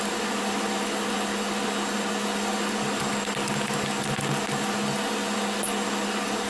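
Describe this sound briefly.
Blue clear slime with sequins being squeezed and poked by hand, giving scattered faint clicks and small squishes in a sped-up recording. A steady hum and hiss lie underneath.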